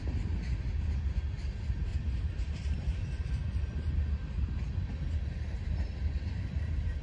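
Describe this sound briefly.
Freight train rolling slowly past: a steady low rumble of wheels and cars on the rails, with faint scattered clicks.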